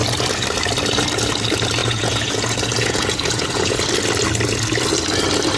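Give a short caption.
Steady splashing and trickling of a garden water feature: water pouring from a red hand-pump spout into a galvanized tub and spilling over small waterfalls into a lily pond.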